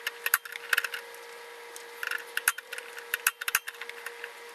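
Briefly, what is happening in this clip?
Hammer repeatedly striking a hand impact driver seated on the fuel-pump plate screws, a run of sharp, irregular metallic knocks and clicks with a faint steady hum underneath. The screws are stuck fast with red Loctite.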